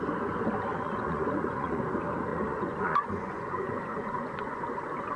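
Steady underwater rush and bubbling of air streaming from divers' breathing hoses, with one short click about three seconds in.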